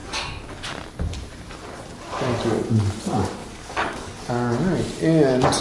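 Papers being handled and pages turned on a table, with light clicks and knocks. About two seconds in, a man starts speaking quietly.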